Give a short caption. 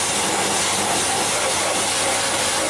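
Pressure washer running steadily, its high-pressure water jet hissing as it sprays onto the bare sheet metal of a car's engine bay, with a steady motor hum beneath.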